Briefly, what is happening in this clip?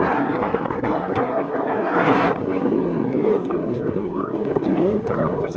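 Wind buffeting the microphone.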